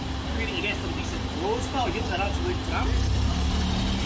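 A motor vehicle engine running with a steady low hum, under faint voices in the background. The low rumble grows louder about three seconds in.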